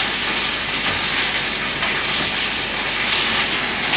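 Steady sizzling of a whole chicken browning in oil over low heat, a continuous even hiss.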